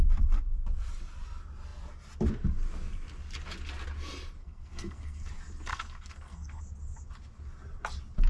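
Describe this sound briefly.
Rubbing and scraping handling noise with scattered light knocks over a low rumble, as a marine speaker is worked into its cut-out by hand.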